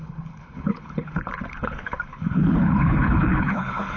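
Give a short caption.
A scuba diver breathing through a regulator underwater.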